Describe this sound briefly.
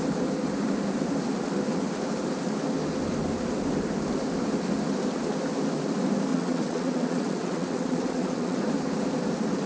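Loud, steady rushing water, such as a mountain stream or cascade, running without a break.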